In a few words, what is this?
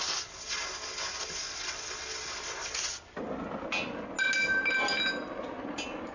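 cutting torch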